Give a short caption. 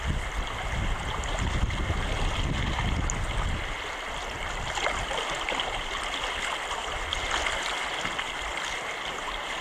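Rushing white water of a river rapid, a steady hiss heard from a raft on the water.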